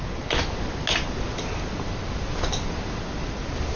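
A few separate computer keyboard keystrokes, faint clicks: one about half a second in, another at about a second, and a quick pair near the end, typing a number into a field.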